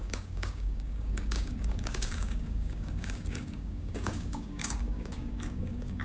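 Close handling noise on a phone microphone: irregular rustling and crackling with scattered sharp clicks over a low rumble. The loudest clicks come a little after two seconds in and near five seconds in.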